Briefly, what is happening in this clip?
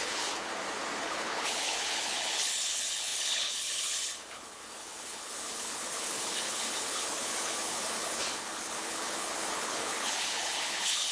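Large sawmill circular headsaw cutting through a log.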